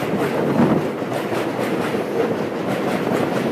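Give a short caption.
New York City Subway 7 train running along an elevated platform, its steel wheels clacking over rail joints with a steady rumble.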